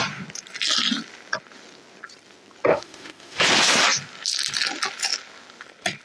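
Bare feet pressing and rubbing into a deep layer of crushed gym chalk powder, giving soft gritty squishing crunches. A strong crunch comes at the start, another about half a second in, the loudest just past the middle, then a run of small crackles.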